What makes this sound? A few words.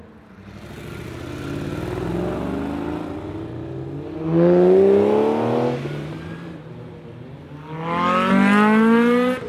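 car engine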